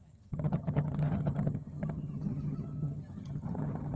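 Aerial fireworks shells bursting in a rapid barrage: a dense rumble of overlapping booms starts suddenly about half a second in and is loudest for the next second or so, then rolls on more softly.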